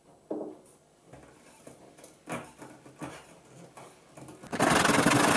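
Light knocks and taps of wooden dowel pins and a plastic glue bottle being handled as the pins are glued into a plywood shelf. About four and a half seconds in, a much louder rapid rattling starts and lasts nearly two seconds.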